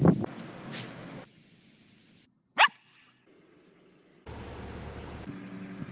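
Shetland sheepdog barking a couple of times near the start, then a single short, sharp sound rising in pitch about three seconds in. The sounds break off abruptly between quick clips.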